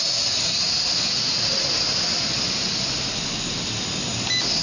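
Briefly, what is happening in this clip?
L6036 RC quadcopter's electric motors and propellers running, a steady rushing hiss with a high whine that wavers in pitch and swells a few times as the aircraft manoeuvres.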